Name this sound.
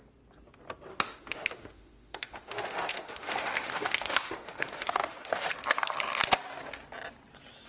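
plastic packaging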